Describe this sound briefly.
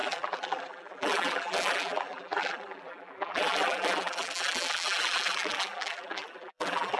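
Fireworks going off thick and fast: rockets and aerial bursts with a dense run of bangs and crackling.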